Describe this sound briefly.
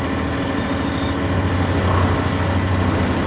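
Interior sound of a 1999 NovaBus RTS's Cummins ISC diesel.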